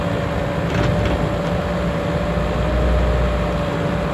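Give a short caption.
Komatsu PC78 compact excavator's diesel engine running steadily under load as it digs and swings.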